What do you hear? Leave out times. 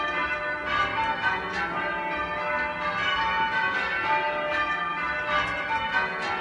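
Change ringing on a 20 cwt ring of eight church bells, heard from the ringing chamber below: a continuous, evenly paced stream of bell strokes from the bells swung full circle.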